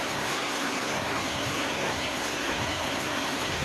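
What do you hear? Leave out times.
Steady rain falling: an even hiss with scattered sharp drop ticks close by.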